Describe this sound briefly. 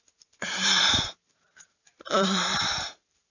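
A voice actor growling and breathing hard in pain through clenched teeth.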